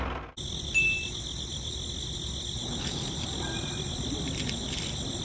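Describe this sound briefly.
Steady high-pitched insect chorus trilling in the background.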